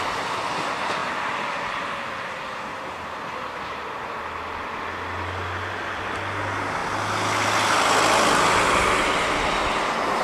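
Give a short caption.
Ichibata Electric Railway 3000-series electric train (ex-Nankai 21000) running away from the listener.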